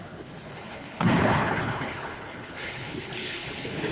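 One sharp, loud thump about a second in, its echo dying away slowly in a large, reverberant sports hall.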